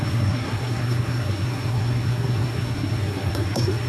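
Steady low background hum, with a few light clicks near the end as the parts of a field-stripped pistol are handled in its case.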